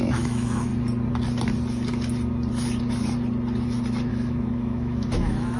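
Steady low electrical hum, with a single thump about four and a half seconds in while a cat is handled out of a soft fabric carrier.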